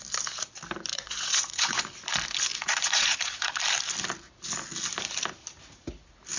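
Paper wrapper of a nickel roll being picked at and torn open, with crinkling paper. Near the end the nickels spill out and clink onto the mat.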